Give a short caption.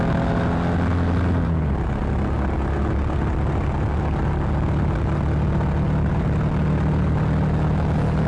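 Royal Enfield Classic 350 BS6 single-cylinder engine and exhaust running under way at road speed, with wind rush on the microphone.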